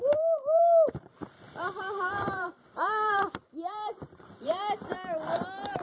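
A high-pitched voice making wordless cries and calls, a string of short sounds that rise and fall in pitch, the longest held about a second near the start.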